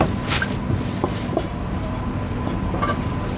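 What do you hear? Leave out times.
Chinese cleaver knocking on a wooden chopping block while slicing braised goose gizzard.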